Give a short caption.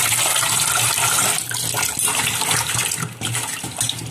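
Rice and chana dal being washed by hand in a steel bowl of water.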